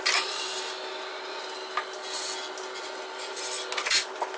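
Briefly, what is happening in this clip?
Two-post vehicle lift lowering a car: a faint steady hum with a few light clicks and knocks.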